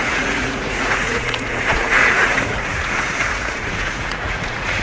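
Skis scraping across icy, hard-packed snow during linked S-turns, a hissing scrape that swells with each turn, mixed with wind on the microphone.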